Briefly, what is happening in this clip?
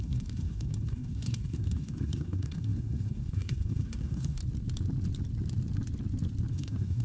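Steady low rumble with many scattered crackles and pops throughout.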